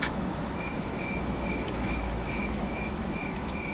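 Steady low rumble of a car heard from inside the cabin, with a faint high-pitched tone pulsing evenly about four to five times a second starting about a second in.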